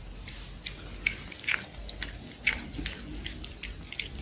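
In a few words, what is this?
cat eating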